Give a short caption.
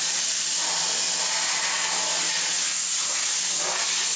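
Compressed-air gun on a shop air hose, hissing loudly in long blasts with short breaks as it is worked over the car's primed body and door panel.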